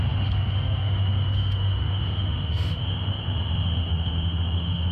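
Crickets trilling steadily in one unbroken high tone, over a low steady hum.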